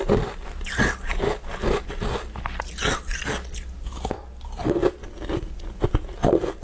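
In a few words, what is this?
chewing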